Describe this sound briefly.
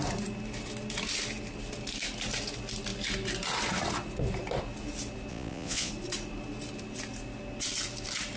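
Foil wrappers on individual processed-cheese portions being peeled and torn open by hands in plastic gloves: irregular crinkling and tearing rustles, with a few sharper clicks.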